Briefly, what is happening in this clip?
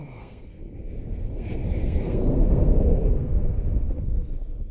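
Wind rushing over a body-worn camera's microphone as a rope jumper falls and swings on the rope.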